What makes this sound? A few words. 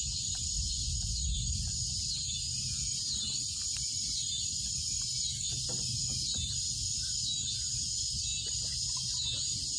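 insects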